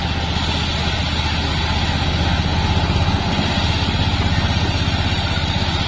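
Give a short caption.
Bandsaw mill running as its band blade saws lengthwise through a sengon plank: a steady, loud machine drone with no breaks.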